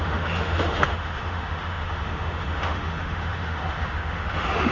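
Pool water splashing and lapping as a child swims underwater, with a few sharp splashes in the first second and a swell of splashing near the end, over a steady low rumble.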